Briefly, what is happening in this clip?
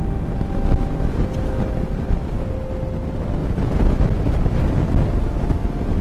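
Steady low rumbling noise.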